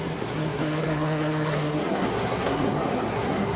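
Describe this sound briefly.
V/Line VLocity diesel multiple unit coming through the station.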